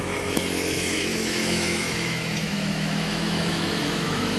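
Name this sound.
motor vehicle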